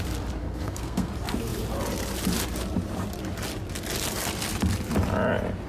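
Clear plastic shrink wrap being ripped off a boxed tablet and crumpled. A sharp tear comes at the start, then scattered crinkling and rustling with small clicks.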